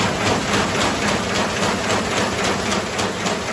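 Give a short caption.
Ounuo A220 high-speed paper bag making machine running at 240 bags a minute, forming kraft paper bags without handles. It makes a steady, rapid, even clatter that repeats with each bag cycle.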